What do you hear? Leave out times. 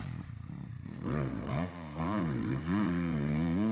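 Sherco SEF 300 four-stroke single-cylinder enduro motorcycle being ridden hard off-road, its engine revving up and down repeatedly as the throttle is opened and closed.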